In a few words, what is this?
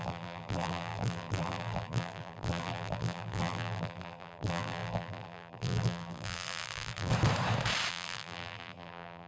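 fireworks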